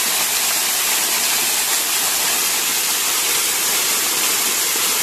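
Waterfall's water pouring down and splashing, a steady, mostly high-pitched hiss.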